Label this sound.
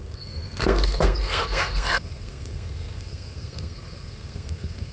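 knife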